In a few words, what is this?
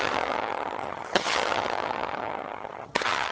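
firework battery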